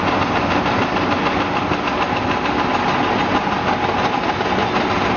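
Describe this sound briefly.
Cat 330DL hydraulic excavator's diesel engine and hydraulics running steadily: a loud, even, dense noise with a faint steady hum and no separate knocks.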